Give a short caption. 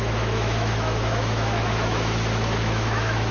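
Steady low boat-engine drone with an even rush of water and wind over it, unchanging throughout.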